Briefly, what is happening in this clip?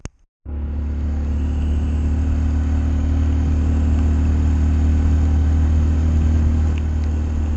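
Honda CRF150L's single-cylinder four-stroke engine running as the bike is ridden, heard on board.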